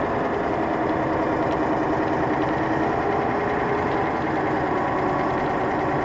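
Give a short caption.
A truck engine running steadily, heard from inside the cab, while the truck is pulled along on a tow cable behind a bulldozer.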